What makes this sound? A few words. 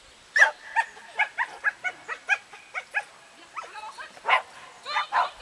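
dog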